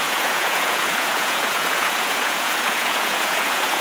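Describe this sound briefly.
White water pouring over the sloping face of a low weir, a steady, unbroken rush of water.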